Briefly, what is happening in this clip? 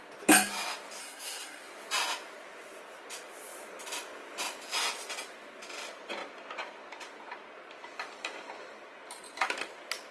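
Plastic clips and panels of a WD Black D10 external hard drive enclosure clicking, snapping and scraping as the case is pried apart. The snaps come irregularly.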